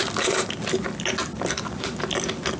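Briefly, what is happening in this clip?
Close-miked eating: biting into a fresh strawberry and a piece of chocolate cream cake, with steady wet chewing and crunching and a few sharper bites along the way.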